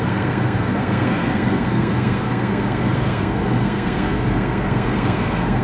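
Steady low hum of a stationary Waratah electric train's onboard equipment, heard inside an empty passenger carriage, with a few level tones under the even noise.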